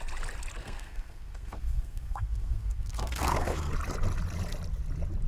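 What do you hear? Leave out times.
Canoe paddle strokes in the water.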